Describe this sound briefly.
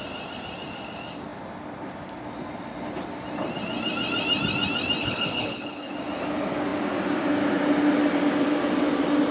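Class 350 Desiro electric multiple unit pulling into the platform and slowing to a stop, its running noise growing louder as it draws alongside.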